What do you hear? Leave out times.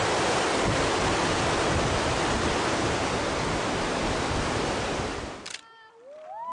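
Whitewater rapids rushing: a loud, steady, even noise of churning river water.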